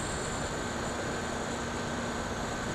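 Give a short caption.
Zeta Science FX-79 flying wing in flight, heard from its onboard camera: a steady rush of wind over the airframe with the electric motor and pusher propeller whining.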